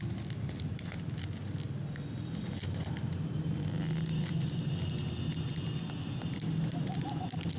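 Fingernails picking and peeling a paper sticker off its backing sheet: small irregular crackles and scratches over a low steady hum, with one sharper click near the end.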